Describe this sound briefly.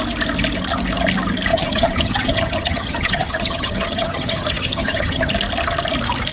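Water in a fish tank trickling and splashing steadily, a continuous crackling patter of running water.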